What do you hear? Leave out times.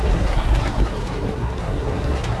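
Steady low rumble of engine and tyre noise inside the cab of a Bailey Adamo motorhome driving along a country road.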